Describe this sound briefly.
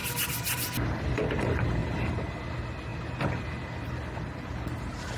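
Sandpaper on a hand sanding block rubbing fast back and forth over cured body filler on a car's quarter panel, final block-sanding of the filler before primer.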